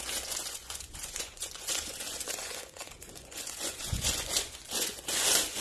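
Thin clear plastic packaging bag crinkling and rustling as it is pulled and torn open by hand, with irregular crackles throughout. The crackling is loudest about five and a half seconds in.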